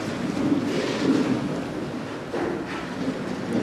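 A man speaking over a public-address system in a reverberant hall, his words blurred into a steady, muddy rumble by the echo.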